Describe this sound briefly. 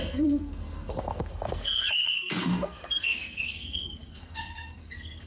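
Rapid series of sharp clicking and squeaking noises, repeated in runs through the stretch, made by the dodging players so the blindfolded seeker can hear where they are.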